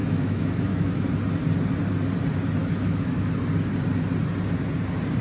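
Steady low machinery hum, unchanging, with no stitching bursts or impacts.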